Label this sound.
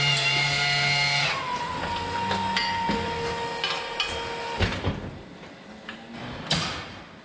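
hydraulic pump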